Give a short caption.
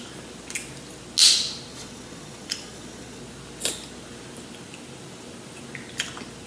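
Crab legs being eaten by hand: shell pieces cracked and picked apart, with chewing and mouth sounds. Scattered sharp cracks and clicks.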